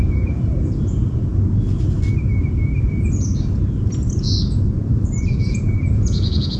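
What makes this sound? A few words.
bird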